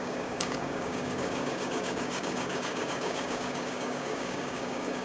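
Prismacolor colored pencil rubbing faintly on Bristol paper in quick back-and-forth strokes, filling in a color swatch, with a steady low hum underneath.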